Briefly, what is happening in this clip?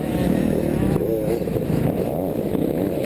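KTM 350 XC-F single-cylinder four-stroke dirt bike engine under race throttle, its pitch repeatedly rising and dropping as the rider accelerates, shifts and backs off.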